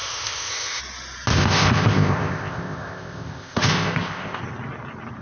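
Aerial firework shells bursting: two heavy bangs, the first about one and a half seconds in and the second a little over two seconds later, each trailing off in a rumbling echo. A steady low hum sits underneath before the first bang.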